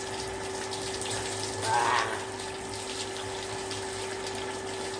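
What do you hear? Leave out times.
Water gushing from a garden hose and splashing over a man's head, body and the ground, over a steady hum from the pump feeding the hose.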